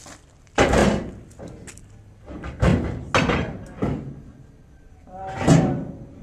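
Four heavy metallic thunks and clunks from the steel tailgate of a small pickup truck being handled at its latch, spread over several seconds.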